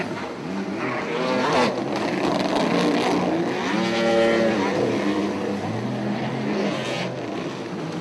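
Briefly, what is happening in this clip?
Racing jet ski (runabout personal watercraft) engines running hard, their pitch rising and falling repeatedly as the riders accelerate and ease off.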